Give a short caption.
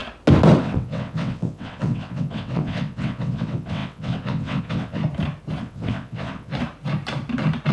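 Furniture assembly noise.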